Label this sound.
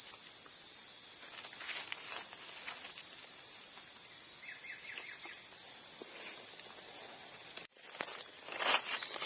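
insects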